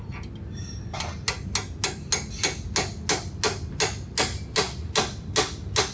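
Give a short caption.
Steady hammer blows on a bearing driver, driving a bearing's inner race down a mud-motor drive shaft clamped in a vise.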